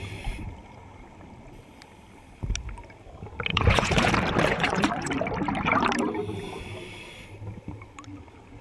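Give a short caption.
Scuba regulator exhaust.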